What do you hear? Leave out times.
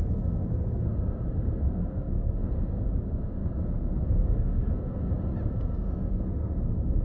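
Steady low rumble inside a moving car's cabin as it drives on a snow-covered road.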